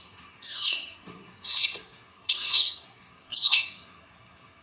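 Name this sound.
monkey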